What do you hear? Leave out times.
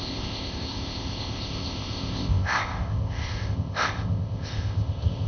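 Car engine and road noise heard from inside the cabin.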